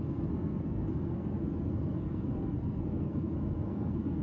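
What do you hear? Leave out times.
Steady cabin noise of a Boeing 737-800 in flight, its CFM56-7B engines and the airflow making a constant low rumble heard from inside the cabin.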